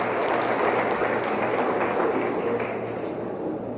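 Audience applauding: a dense patter of many hands clapping, easing off over the last second.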